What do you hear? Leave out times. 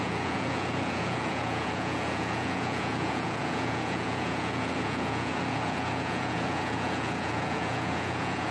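Steady roar of a hand-held gas torch heating a bronze sculpture for a hot patina, mixed with the hiss of an air spray gun misting patina solution onto the metal.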